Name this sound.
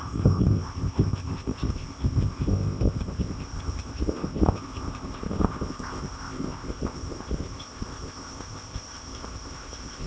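dog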